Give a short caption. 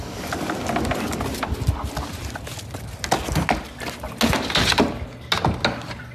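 Doberman dogs and puppies scrambling about, claws and paws clicking and scraping on hard floor.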